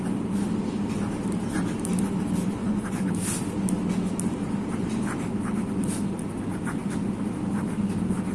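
Ballpoint pen writing on ruled notebook paper: faint, short scratching strokes over a steady low hum.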